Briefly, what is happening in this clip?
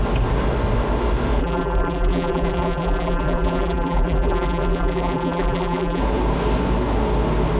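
Laser tattoo-removal equipment running steadily: a constant airy whir over a low hum, with a few steady tones.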